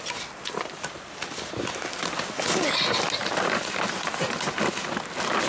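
Irregular taps and scrapes as flour is wiped and knocked off the upper stone of a hand-turned stone quern over a plastic sheet.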